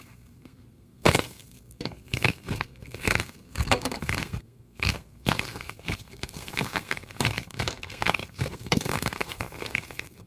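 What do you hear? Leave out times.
Hardened outer shell of a plaster clay star cracking and crunching as hands break it apart.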